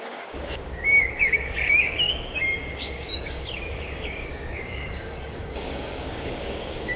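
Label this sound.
bird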